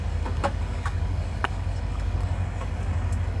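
Low, steady rumble of a Pakistan Railways HGMU30-R diesel-electric locomotive approaching, with a few faint clicks between about a half and one and a half seconds in.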